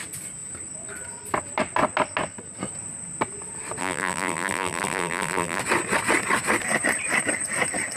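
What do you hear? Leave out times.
Wood rubbed rapidly back and forth across another piece of wood, a fast rasping stroke after stroke.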